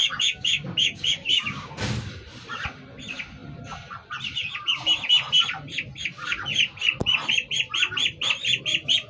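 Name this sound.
duckling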